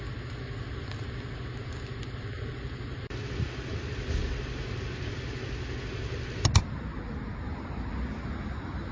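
Steady low rumble and hiss of background noise, with two sharp clicks in quick succession about six seconds in.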